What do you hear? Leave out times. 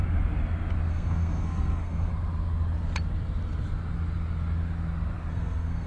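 A steady low motor hum.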